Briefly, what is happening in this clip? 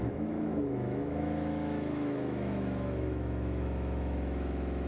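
Ford 351 Cleveland V8 with an XE274H cam and a 750 Holley carburettor running on an engine dyno.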